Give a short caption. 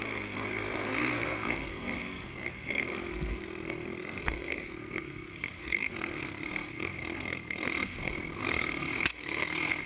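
Racing quad's engine running hard from on board, its revs rising and falling constantly as it rides a rough dirt trail, with scattered knocks and rattles over the bumps.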